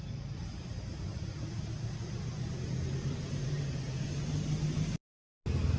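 Steady outdoor background noise with a low hum, growing slightly louder, broken by a brief total dropout about five seconds in.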